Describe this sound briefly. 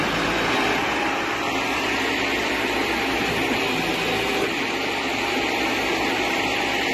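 Trailer-mounted concrete pump and concrete mixer truck running while the pump is fed: a loud, steady machine drone.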